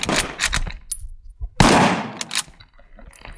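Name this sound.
rifle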